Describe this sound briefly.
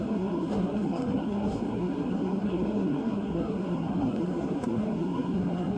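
Cabin noise of a Boeing 737-700 in its climb after takeoff: the CFM56-7B turbofans and rushing air make a steady, unchanging rumble.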